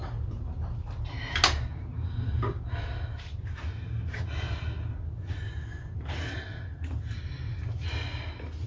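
A woman breathing hard and fast from six-count burpees, a gasping breath about once a second, the sharpest just under one and a half seconds in, over a steady low hum.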